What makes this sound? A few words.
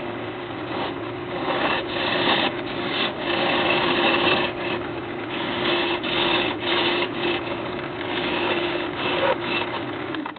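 wood lathe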